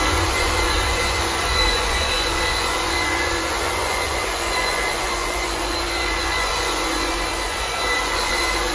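Corded rotary polisher running at a steady speed with a high whine, its foam pad buffing compound into a car headlight lens.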